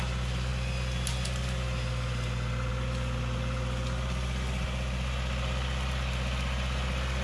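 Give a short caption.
Large engine idling steadily with an even low hum, and a few short sharp clicks and cracks over it.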